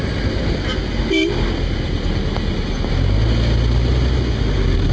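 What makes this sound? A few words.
motorcycle engine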